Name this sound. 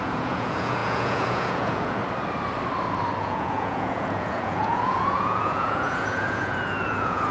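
siren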